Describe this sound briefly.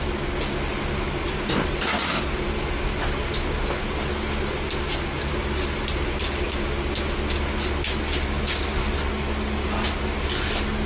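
Metal tools clinking and knocking now and then while the engine is turned over by hand.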